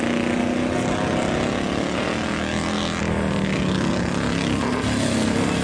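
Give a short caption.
Vintage racing motorcycle running loudly as it approaches and leans through a road corner, its engine note shifting up and down with the throttle.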